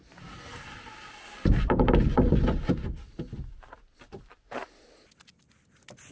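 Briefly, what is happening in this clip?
Scattered knocks, clicks and scrapes from handling a wooden OSB slide-out drawer in a pickup's bed.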